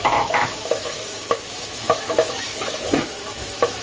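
Freshly added sliced onions sizzling in hot ghee and oil in an aluminium pressure cooker as they are stirred: a steady hiss with irregular sharp crackles.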